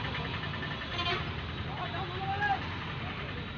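Auto-rickshaw's small engine running steadily with a continuous low rumble, heard from inside the open passenger cabin while it drives through town traffic.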